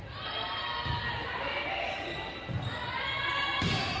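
A volleyball bouncing several times on the hardwood gym floor, a second or more apart, then a sharp hit near the end. Voices of players and spectators call out throughout, echoing in the gym.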